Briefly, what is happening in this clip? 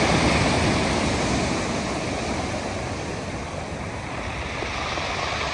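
Sea surf breaking and washing over a pebble beach.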